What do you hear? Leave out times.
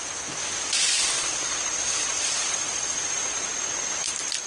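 Mountain gorilla breaking and tearing bamboo stems: a string of sharp cracks with rustling.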